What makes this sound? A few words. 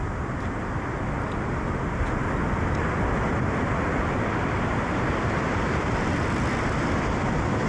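surf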